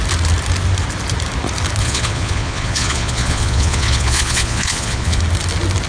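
Small fire of dry leaves and twigs crackling, with scattered sharp pops and one louder snap about four and a half seconds in, over a low steady rumble.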